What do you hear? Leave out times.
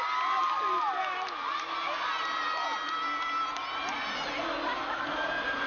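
A large audience cheering and screaming loudly and without pause, with many high-pitched shrieks and whoops overlapping.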